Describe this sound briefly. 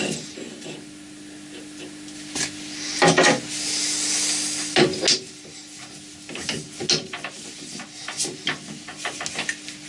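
Metal clinks and knocks as a mandrel holding a copper disc is fitted into a lathe chuck and tightened with the chuck key, over a faint steady hum.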